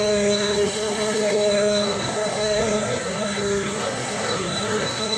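Eureka corded upright vacuum cleaner running on carpet: a steady motor hum and whine over rushing air, with the pitch wavering slightly as it is pushed back and forth.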